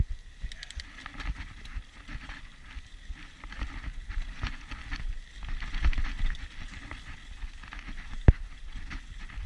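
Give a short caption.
Mountain bike riding along a dirt trail: tyres running over the ground, with the bike rattling and knocking over bumps all the way through.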